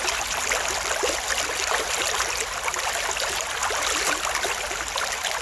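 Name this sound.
stream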